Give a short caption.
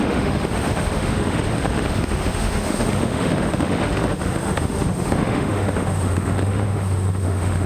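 DJI Phantom quadcopter's motors and propellers running, recorded from the GoPro mounted on the drone, with wind rush on the microphone.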